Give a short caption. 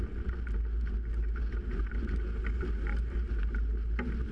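Strong wind buffeting the camera microphone aboard a Melges 24 sailboat in 30-plus-knot winds, a steady loud rumble with many small splashes of spray and waves hitting the hull and deck.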